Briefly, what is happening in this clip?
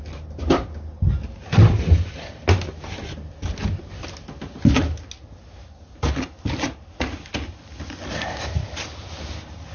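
Scattered knocks, clicks and rustles of objects being handled and set down.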